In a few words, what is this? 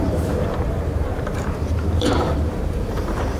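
laptop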